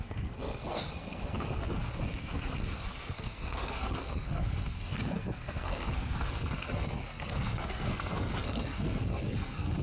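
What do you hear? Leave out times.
Wind buffeting the microphone during a fast bicycle descent on a rough trail, with a low rumble and many small knocks and rattles from the bike.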